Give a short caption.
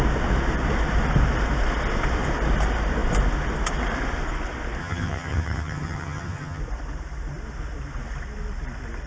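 Jeep Wrangler crawling slowly along a wet, rocky dirt trail, heard from inside the cab.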